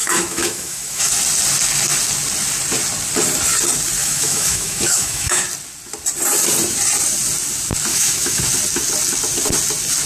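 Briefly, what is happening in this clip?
Steel spoon scraping and clinking against a stainless steel kadhai, stirring gram flour into fenugreek leaves frying in a little oil. Irregular clicks of metal on metal over a steady sizzle.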